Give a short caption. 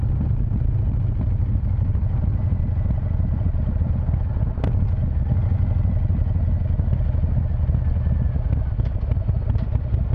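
2019 Harley-Davidson Breakout's Milwaukee-Eight V-twin, fitted with an S&S 475 cam, running steadily through Vance & Hines pipes with quiet baffles.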